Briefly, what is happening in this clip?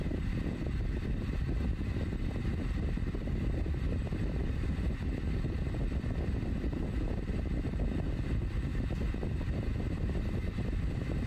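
Shrimp boiling hard in a covered frying pan with a glass lid: a loud, steady, rumbling bubbling.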